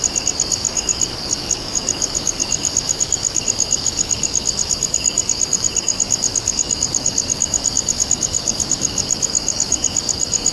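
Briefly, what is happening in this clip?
A chorus of crickets chirping in a fast, even pulse.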